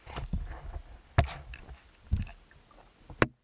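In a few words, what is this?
fish in live well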